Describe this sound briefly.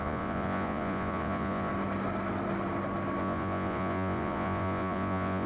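Running sound inside a JR 201 series thyristor-chopper electric train, heard from its motor car: a steady hum from the motors and gearing over wheel-on-rail noise. Short bursts of sharp clicking come and go several times.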